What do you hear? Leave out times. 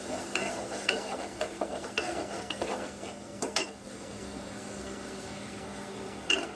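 Onions and spice masala sizzling in hot oil in an aluminium pot. A steel spoon scrapes and clinks against the pot in bouts of stirring.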